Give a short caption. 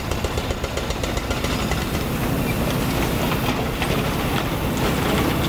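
Liebherr crawler excavator's diesel engine running steadily under load as it digs and swings its bucket, with a continual clatter and knocking of the machine and of other site machinery.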